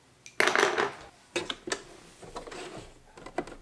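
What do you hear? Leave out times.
Handling noise from taking the cover off a DeWalt 735 planer's blade assembly: scattered clicks, taps and scrapes of the parts.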